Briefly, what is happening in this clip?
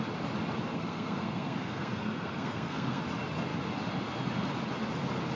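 Freight train of open high-sided goods wagons rolling past: steady wheel-on-rail noise that grows slowly louder.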